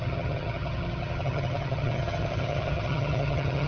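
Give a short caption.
Duramax diesel engine in a classic GMC pickup race truck idling steadily.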